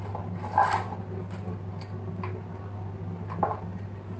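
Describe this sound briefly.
A few faint taps and clicks as chopped onion pieces are dropped by hand into a steel bowl of batter and a steel spoon knocks against the bowl.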